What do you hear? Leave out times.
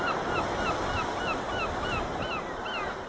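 Sea surf washing in, a steady rush of waves.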